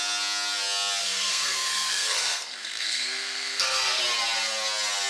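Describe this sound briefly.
Electric angle grinder with a thin cut-off disc slicing slots into a car's factory sheet-metal body panel. The motor's whine sags in pitch as the disc bites into the metal and climbs back again, with several short breaks between cuts.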